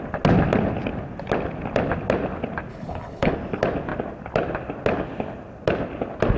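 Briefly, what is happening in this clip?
Fireworks going off.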